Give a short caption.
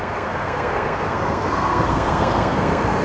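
Jet engines of an Airbus A319 airliner running as it rolls along the runway after landing: a steady roar that eases and swells.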